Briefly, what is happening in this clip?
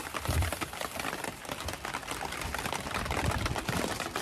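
Steady rain and wind on a tarp shelter.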